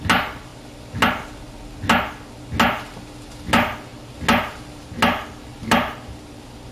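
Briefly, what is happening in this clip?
Chef's knife chopping zucchini on a wooden cutting board.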